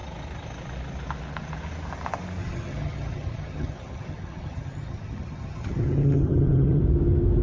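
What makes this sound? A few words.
car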